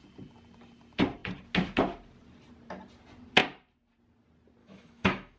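About seven sharp knocks and thuds, irregularly spaced, from particleboard cabinet panels being handled and fitted together during flat-pack assembly.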